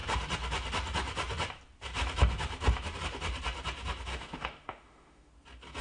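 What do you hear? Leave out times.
Fresh ginger root rubbed up and down a stainless steel box grater: fast, even rasping strokes in long runs broken by two short pauses.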